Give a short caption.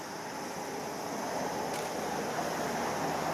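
A car passing close on the road.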